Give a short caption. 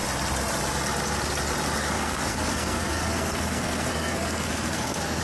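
Tongyang TX85 tractor's diesel engine running steadily as it pulls a PTO-driven rotary rake, with a steady whine over the engine note, slowly fading as the tractor moves off across the field.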